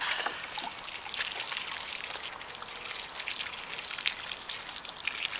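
Water pouring steadily from the spout of a plastic watering can onto soil and freshly planted flowers, starting just after the beginning.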